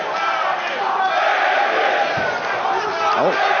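Arena crowd noise: a dense, steady wash of audience voices with scattered shouts. A single dull thud sounds about two and a half seconds in.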